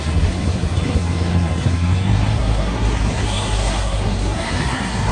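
Street traffic noise: a steady low rumble of motor vehicles, with a motor scooter passing close near the end.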